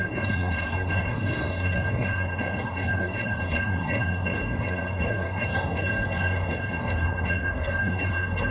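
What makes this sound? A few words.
crossing bell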